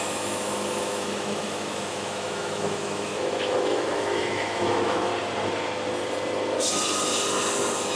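Wood-Mizer LT70 band sawmill cutting a board from a cant: a steady machine hum under the hiss of the blade in the wood. The high hiss eases off from about three and a half seconds in and comes back sharply about six and a half seconds in.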